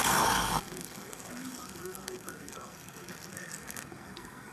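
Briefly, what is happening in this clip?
Coffee-making sounds at a kitchen counter, with water and liquid being poured.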